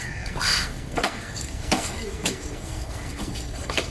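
Long knife slicing a fillet off a queen fish along its backbone on a wooden log chopping block: scraping of the blade through flesh and bone, with several short sharp knocks of the knife against the wood.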